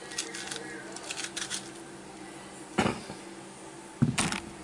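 Seeds and stringy pulp being scraped out of a halved spaghetti squash and dropped onto a plate: a run of small soft clicks, then two loud knocks a little over a second apart near the end.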